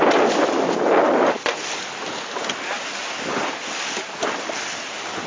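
Wind buffeting the microphone over open water. About one and a half seconds in it cuts off abruptly to a quieter wash of wind and waves slapping, with small splashes.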